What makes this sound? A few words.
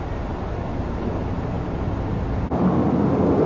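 background rumble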